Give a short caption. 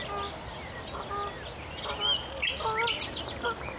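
Geese honking over and over in short calls while songbirds sing around them.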